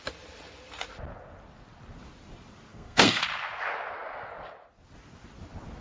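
A single gunshot about three seconds in: a sharp, loud crack whose echo rolls on for about a second and a half, then stops abruptly. Two faint clicks come earlier.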